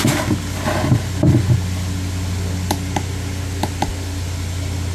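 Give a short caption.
A few loud knocks as a plastic camping lantern is handled and set down.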